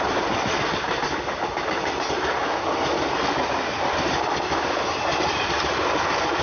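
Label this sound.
train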